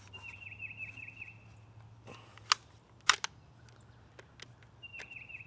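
Sharp metallic clicks and clacks from a Kel-Tec PLR-16 5.56 pistol's action being worked by hand to clear a double feed. The two loudest clacks come about two and a half seconds in, with smaller clicks around them.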